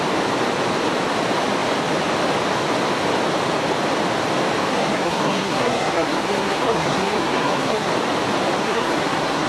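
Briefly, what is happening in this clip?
Mountain stream rushing over rocky cascades.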